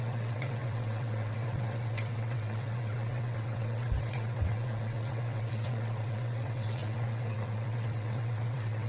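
Kitchen scissors snipping fresh dill into a pan, in short crisp snips scattered through, with a couple of soft bumps about halfway. A steady low hum runs underneath.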